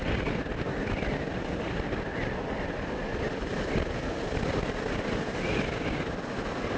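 Steady, loud rush of wind and road noise in a vehicle's cabin while driving at speed.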